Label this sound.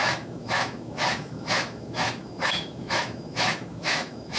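dog brushing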